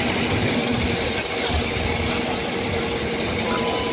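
A diesel truck engine idling with a steady hum and low rumble.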